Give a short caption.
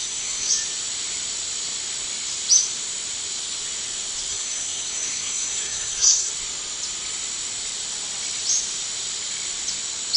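Forest ambience: a steady high-pitched insect drone over a soft hiss.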